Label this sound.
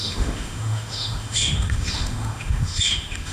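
bird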